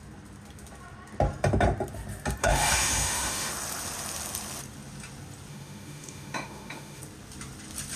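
A frying pan and plate knocking and clattering on a gas hob as a potato-and-egg Spanish omelette is turned over. Then a burst of sizzling as the uncooked side slides into the hot oil, fading over about two seconds.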